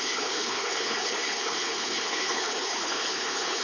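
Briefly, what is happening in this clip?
Dumore toolpost grinder running at speed while its abrasive wheel is dressed with a diamond nib, making a steady high whine with hiss. The dressing trues the wheel face to the 30-degree angle of the compound.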